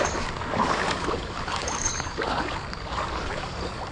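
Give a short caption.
Water rushing and splashing steadily, with a few short, faint high beeps now and then.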